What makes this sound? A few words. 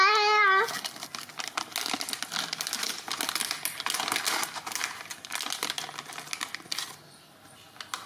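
animal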